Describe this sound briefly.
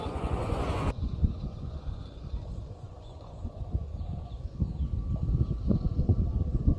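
The engine of a vehicle moving along a road, running with a fast, even pulse.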